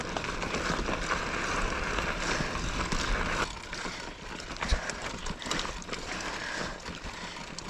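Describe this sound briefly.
Mountain bike climbing a steep, rocky trail: tyres crunching over rock and gravel.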